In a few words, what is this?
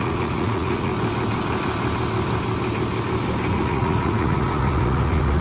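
bus engine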